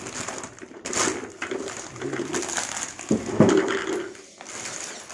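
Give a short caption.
Clear plastic wrapping crinkling and rustling as plastic tricycle parts are handled inside it.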